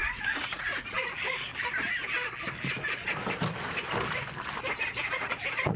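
A group of ducks quacking, many short calls overlapping without a break, with some scattered knocks and rustles mixed in.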